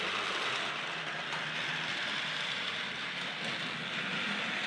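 Motorised Paw Patrol toy train running along its plastic track: a steady whirring hiss from its small motor and wheels.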